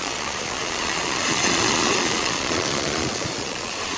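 Small waves breaking and washing over a shore of rounded dark stones: a steady surf hiss that swells slightly about halfway through.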